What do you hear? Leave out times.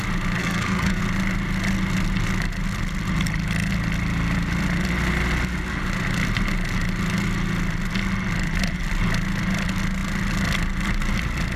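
BMW R1200GS motorcycle's flat-twin boxer engine running while riding, a steady drone whose pitch shifts a little as the speed changes.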